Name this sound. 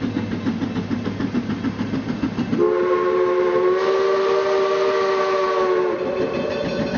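train whistle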